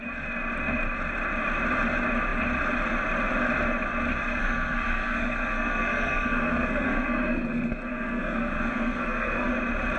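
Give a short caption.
Electric bike ridden fast at about 50 km/h in Turbo assist: a steady rush of wind and tyre noise with a steady whine from the Bosch mid-drive motor.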